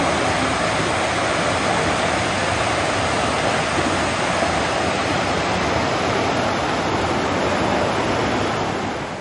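Steady rushing of water, an even roar without pitch, which drops to a fainter steady hiss near the end.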